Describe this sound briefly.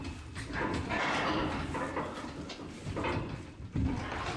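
Clunks and knocks of plastic milk buckets being handled against the metal pen rails of a calf pen.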